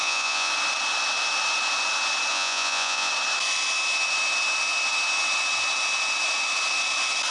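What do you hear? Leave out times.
Hand-held hot-air blower running steadily, blowing hot air onto gummy bears in a silicone Pop It mold to melt them.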